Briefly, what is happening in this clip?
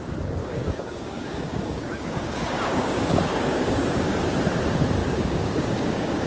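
Ocean surf breaking and washing over the shallows in a continuous rush, with wind buffeting the microphone.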